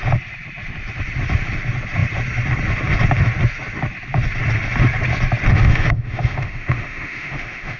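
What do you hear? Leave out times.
Mountain bike riding a rough trail.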